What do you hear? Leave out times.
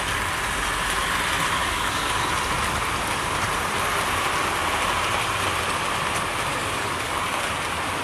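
Several 00 gauge model trains running round a layout.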